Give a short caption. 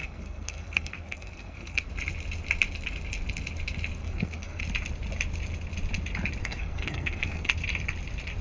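Underwater ambience: a steady crackle of many small clicks over a low hum.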